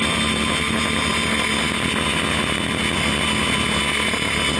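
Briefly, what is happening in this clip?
Electric motors and propellers of an FPV model aircraft, heard from its onboard camera, running steadily at flight speed with a whine of propeller hum.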